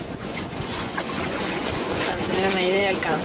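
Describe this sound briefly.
Steady rumble of a boat under way, with wind buffeting the camcorder microphone.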